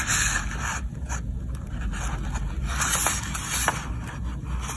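A large sheet of drawing paper being folded in half and the fold pressed down by hand: faint handling of the paper with a few short scrapes.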